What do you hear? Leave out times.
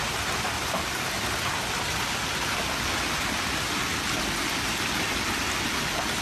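A hailstorm with heavy rain falling in a dense, steady hiss, sprinkled with scattered sharp ticks of hailstones striking.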